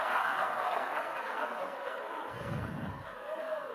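Audience laughing in a large hall, loudest at the start and slowly dying away.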